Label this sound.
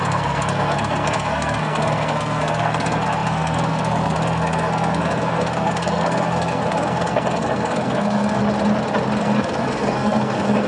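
diesel locomotive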